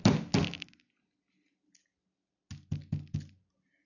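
A quick run of about five knocks on something hard, then, near the end, a second run of four or five more.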